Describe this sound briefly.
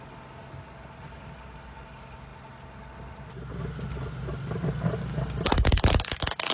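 A red plastic toy whistle gives a few short notes.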